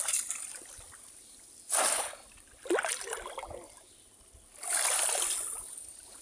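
Shallow floodwater splashing and sloshing in about five separate bursts as hands grab and legs wade through it, the loudest splash at the very start.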